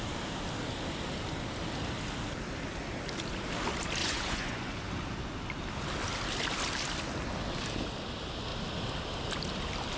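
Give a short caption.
Steady rush of a high-flowing tailwater river, with a few brief splashes.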